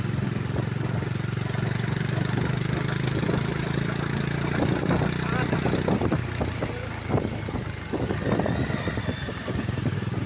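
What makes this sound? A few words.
motorcycle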